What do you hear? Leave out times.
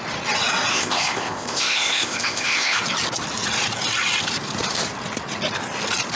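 Irregular scraping and rustling of hands working at charred cardboard and a thin plastic hose.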